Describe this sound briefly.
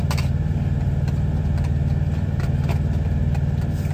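Steady low drone of an idling truck engine, heard inside the cab, with scattered light clinks and scrapes of a utensil working potatoes in a foil pan.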